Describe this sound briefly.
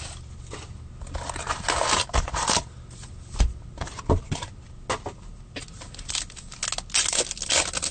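Hockey trading card pack being torn open by hand, with the wrapper crinkling.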